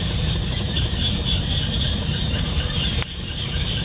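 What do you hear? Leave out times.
Steady insect chorus, a pulsing high drone, over a loud, steady low rumble.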